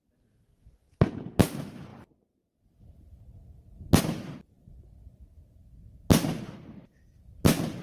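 Aerial fireworks bursting overhead: five sharp bangs, two in quick succession and then three more spaced a couple of seconds apart, each dying away over about half a second.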